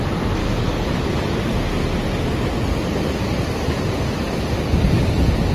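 Water rushing steadily over the stepped weir on the River Avon, an even wash of white water, with wind rumbling on the microphone.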